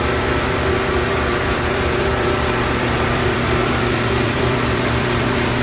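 Steady electric hum of idling machinery: a low buzzing drone with a few fixed pitches and no change throughout.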